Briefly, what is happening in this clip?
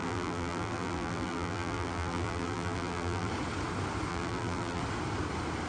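Rows of vertical water jets in a fountain splashing back into a shallow pool: steady, even splashing with no change in level.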